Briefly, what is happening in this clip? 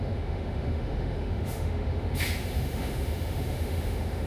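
Cabin noise of a MAN A95 double-decker diesel bus under way: a steady low drone of engine and road.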